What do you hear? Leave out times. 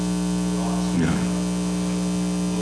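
Steady electrical mains hum from the sound system.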